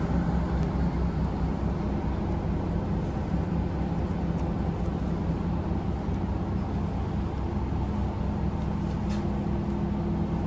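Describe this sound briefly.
Diesel railcar engine idling, heard from inside the passenger car as a steady low hum.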